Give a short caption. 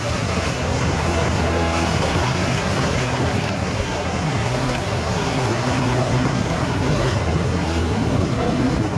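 Steady low drone of a ferry's engines under a constant rush of wind on the microphone and water.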